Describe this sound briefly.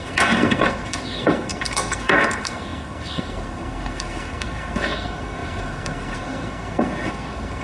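Sharp clicks and knocks of a claw-type oil filter wrench being fitted to and turned on a car's spin-on oil filter.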